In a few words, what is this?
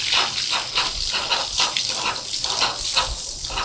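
foam brush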